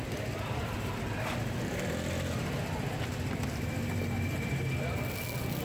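Outdoor street ambience: a steady low rumble of road traffic, with faint voices in the background.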